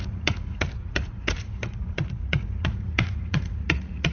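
A hammer striking a wooden block held against the arched window's frame, tapping the frame into place from outside. A quick, even run of sharp taps, about three a second, that stops near the end.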